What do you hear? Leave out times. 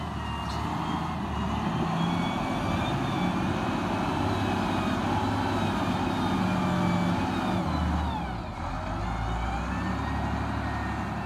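Volvo BM 4500 wheel loader's diesel engine working hard under load as it digs into and lifts overburden, its speed rising and falling, with a high whine that glides up and down.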